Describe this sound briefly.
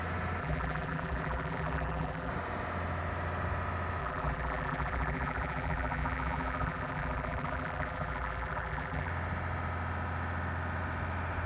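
Mercedes-Benz Unimog U2150L truck's diesel engine idling steadily.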